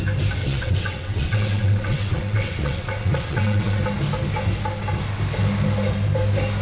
Zhongzheng Rd., Luzhou District - Traditional temple Festival
Traditional temple Festival, Traffic Noise, Binaural recordings, Sony PCM D50 + Soundman OKM II